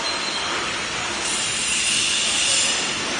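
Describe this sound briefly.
HY-1300ZST PLC-controlled paper slitter-rewinder running, a kraft paper web travelling over its rollers: a steady, even mechanical noise.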